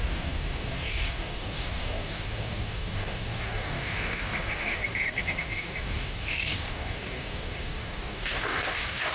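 Mostly quiet pond-side ambience with a steady high-pitched insect tone. Near the end comes a burst of water splashing as a hooked eel is hauled out of the pond on a hand line.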